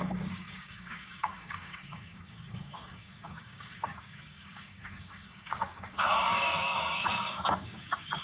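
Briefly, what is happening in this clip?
Steady high-pitched buzz of an insect chorus, with scattered faint crackles of dry leaves.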